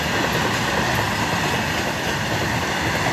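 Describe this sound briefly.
Indian Railways BOXNHL open freight wagons rolling past at speed, a steady rumble and clatter of wheels on the rails.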